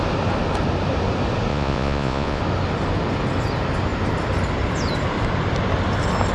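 Steady wind noise on the microphone, a constant rushing hiss with a low rumble, with a couple of brief high falling whistles about three and a half and four and a half seconds in.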